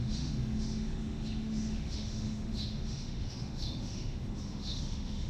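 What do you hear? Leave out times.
Small birds chirping over and over, many short high calls overlapping, over a steady low rumble.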